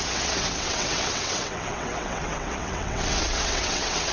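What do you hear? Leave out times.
Mountain waterfall cascading down a rock face: a loud, steady rush of falling water.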